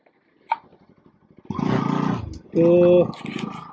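About a second and a half of near silence with a single short click, then the wind and engine noise of a motorcycle being ridden, heard on the rider's camera microphone.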